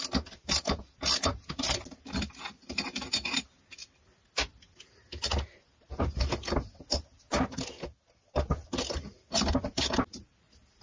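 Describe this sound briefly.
Hand socket ratchet on a long extension clicking in short runs as it turns bolts on a two-stroke chainsaw engine's crankcase, with light metal clinks.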